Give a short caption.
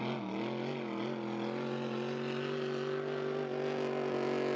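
Supercharged engine of a blown flat-bottom drag boat running at speed, a loud steady note whose pitch wavers slightly.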